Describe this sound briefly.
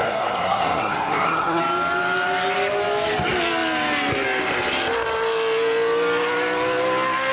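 Several racing car engines at high revs on track, overlapping. Their pitch climbs through the gears with sudden drops at each shift, some notes falling away as cars pass.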